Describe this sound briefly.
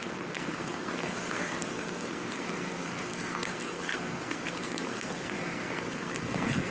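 A dog gnawing kernels off a cob of corn on the cob held in a hand: faint, irregular crunching and chewing clicks.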